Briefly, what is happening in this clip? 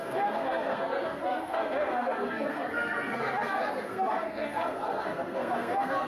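Crowd chatter: many people talking at once in a crowded room, a steady babble of overlapping voices.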